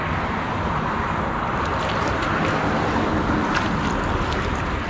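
Steady wind rumble on the microphone over open shallow water, with a few faint splashes from a hooked jack crevalle thrashing at the surface.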